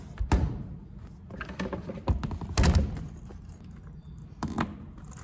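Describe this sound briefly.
An iPad in a folding cover and a MacBook handled and set down on a wooden desk: a string of knocks and taps.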